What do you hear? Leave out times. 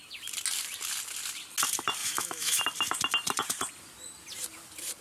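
Knife blade clicking against a steel plate while slicing tomatoes.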